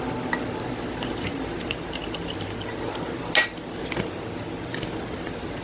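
A metal spoon scooping and scraping wet foam filling out of a cut-open squishy toy into a bowl: soft squishy sounds with small scattered clicks, and one sharp clink of the spoon against the bowl a little past halfway.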